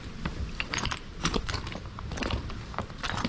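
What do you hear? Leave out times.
Footsteps on a path of loose stones.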